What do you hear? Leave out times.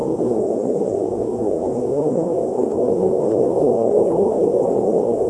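Steady, muffled rushing hiss of water picked up by a camera held underwater.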